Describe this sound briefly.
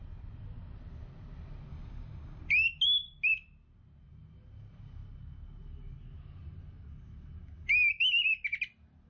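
Orange-headed thrush singing.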